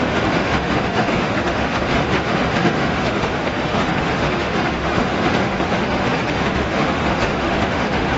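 Steady rain falling on a vehicle's roof and windows, heard from inside the cabin as a dense, even patter of countless drops.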